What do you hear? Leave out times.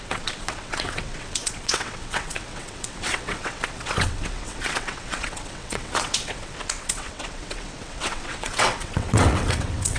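Irregular clicks, taps and knocks of hands working hot sugar candy dough on a worktable.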